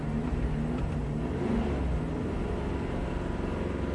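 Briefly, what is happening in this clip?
2009 Chevy Traverse's 3.6-litre direct-injection V6 running under load, heard from inside the cabin.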